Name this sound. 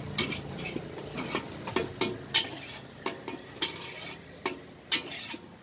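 spatula on wok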